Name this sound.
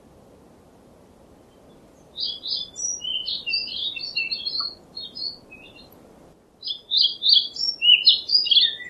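bird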